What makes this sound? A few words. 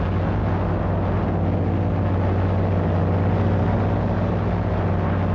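paramotor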